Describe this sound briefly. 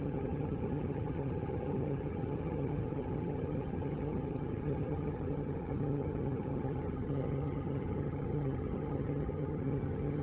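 Steady cabin noise of an Airbus A319-132 in flight on its approach, heard from a window seat over the wing: rushing airflow and the hum of its IAE V2500 turbofan engines, with a few steady droning tones running through it.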